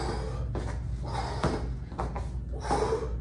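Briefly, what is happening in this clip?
A man breathing hard during shadow kickboxing, with short, sharp exhales puffed out irregularly in time with his kicks and punches.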